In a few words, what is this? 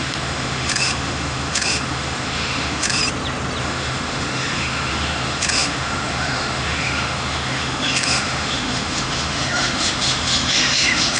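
camera shutter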